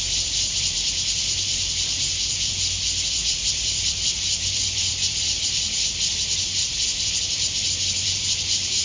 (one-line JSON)
{"title": "Longsheng Rd., Guanshan Township - Cicadas sound", "date": "2014-09-07 10:53:00", "description": "Cicadas sound, Traffic Sound, Very hot weather\nZoom H2n MS+ XY", "latitude": "23.04", "longitude": "121.17", "altitude": "215", "timezone": "Asia/Taipei"}